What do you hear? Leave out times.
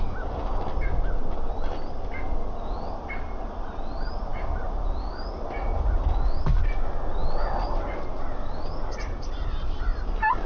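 A wild turkey gobbler gobbling.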